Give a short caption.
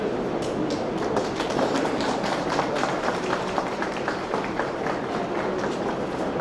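An audience applauding: a steady wash of clapping.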